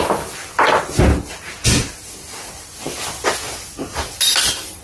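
Scattered knocks, thumps and rustles of a person moving about and walking away from a table. The loudest is a sharp double clatter about four and a half seconds in.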